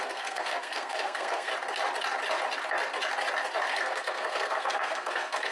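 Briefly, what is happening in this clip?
Wooden spoon stirring quickly through a thick mix of melted chocolate, butter, demerara sugar and egg in a glass bowl: a fast, continuous scraping with the spoon now and then knocking against the glass.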